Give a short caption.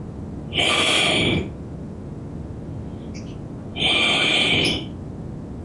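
A person's breathing.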